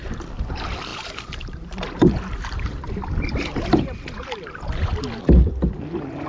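Kayak paddling on a river: a low watery rumble with three sharp paddle strokes, about one and a half seconds apart.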